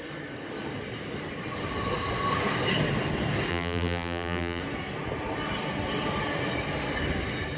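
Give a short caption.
Intermodal container freight train passing at close range.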